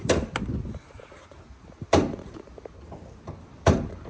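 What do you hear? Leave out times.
Sharp clunks and knocks of truck parts being pulled and worked loose by hand.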